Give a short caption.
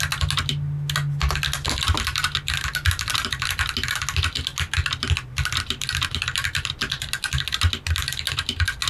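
Typing on a TOFU60 aluminium mechanical keyboard with a brass plate and GMK Delta keycaps.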